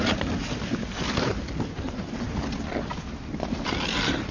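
Ice skate blades scraping and hissing across rink ice in several separate strokes, over a low rumble of wind on the microphone.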